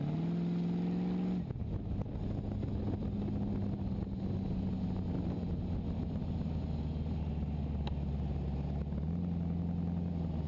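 Boss Hoss 502 motorcycle's 8.2-litre Chevrolet big-block V8, heard from the saddle. It revs up under acceleration for a couple of seconds, then drops in pitch suddenly as the throttle eases. It then runs steadily at a lower pitch, with a brief rise near the end.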